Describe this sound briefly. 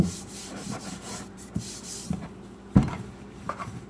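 Hands pressing, patting and rubbing crumbly sugar cookie dough on a countertop.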